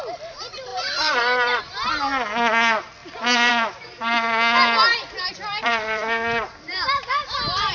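Children shouting and calling out, with several drawn-out high calls held at a steady pitch in the middle of the stretch.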